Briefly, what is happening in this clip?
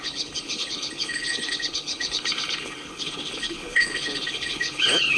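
Insects chirping in rapid, even trains of high-pitched pulses that stop and start.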